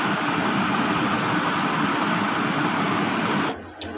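A steady rushing noise, as from a running electric fan, which stops abruptly near the end.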